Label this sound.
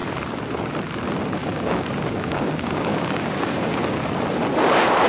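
wind noise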